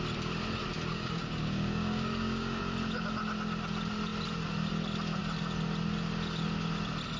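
Polaris RZR side-by-side's engine running steadily, heard from inside the open cab over a steady rush of tyre and wind noise.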